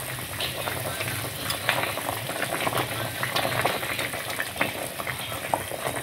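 Pot of sour bamboo shoot and snakehead fish soup bubbling on the boil, a steady faint crackle of many small pops, with a ladle stirring through it.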